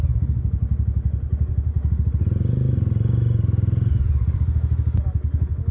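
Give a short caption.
Mahindra Mojo's 295 cc single-cylinder engine and exhaust heard from the riding seat.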